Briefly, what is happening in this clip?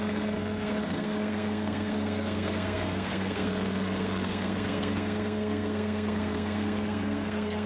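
Heavy diesel engine of a Caterpillar 336D hydraulic excavator running hard and steadily as it digs and loads a dump truck. Its note dips slightly now and then, with a few faint knocks.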